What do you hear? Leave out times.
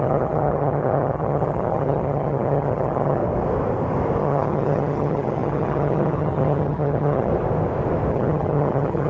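Twin-engine jet airliner on its takeoff roll, engines at takeoff thrust: a loud, steady rush of jet noise that holds level throughout.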